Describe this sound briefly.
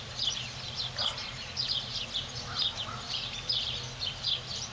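Small birds chirping busily in quick, high chirps.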